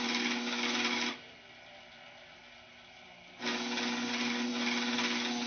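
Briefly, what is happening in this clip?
Barnhart Equipment custom sheet feeder running in on-demand cycles: its motor hums and its feed rollers rasp as they drive out one Teslin sheet.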